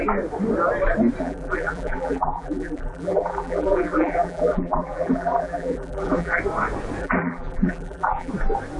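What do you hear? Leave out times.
Indistinct chatter of many voices talking over one another, with no single voice standing out, over a steady low electrical hum on an old film soundtrack.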